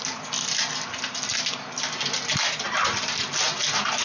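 Foil wrapper of a trading-card pack crinkling and tearing as it is ripped open by hand: an irregular run of sharp crackles, the loudest near the end.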